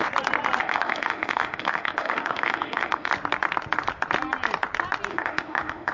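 Scattered applause from a small group of spectators: distinct hand claps, several a second, uneven, for a goal just scored.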